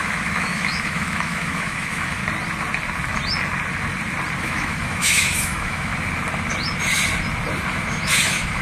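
Isuzu Deca FXZ360 dump truck's diesel engine running at low speed, a steady low rumble, with three short hissing bursts about four and a half, six and a half and eight seconds in.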